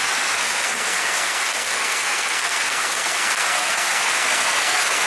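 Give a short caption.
A large crowd applauding.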